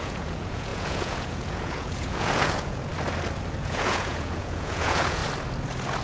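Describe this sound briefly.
Wind buffeting the microphone in frequent gusts over a steady low hum from a passing large cargo ship, with water noise beneath.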